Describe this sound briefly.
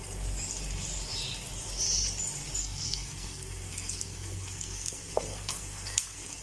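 Vadagam frying in hot sesame and refined oil in a clay pot: a faint, steady sizzle with light crackles, the tempering stage of the curry, with the odd light click of the wooden spatula stirring it.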